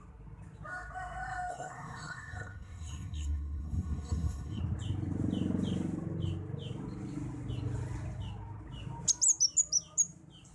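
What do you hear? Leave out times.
Male kolibri wulung sunbird calling.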